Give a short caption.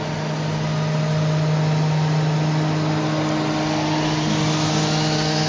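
TOS WHQ 13 CNC horizontal boring mill running: a steady low hum.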